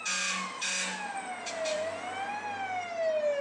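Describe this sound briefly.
Fire truck siren wailing.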